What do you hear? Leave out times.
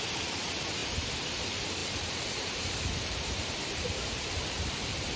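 A large, fast-flowing waterfall and the rocky cascades below it, giving a steady, dense rush of falling water.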